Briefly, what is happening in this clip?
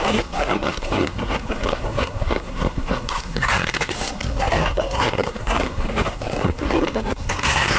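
A person biting and chewing chunks of freezer frost: crisp, crackling crunches.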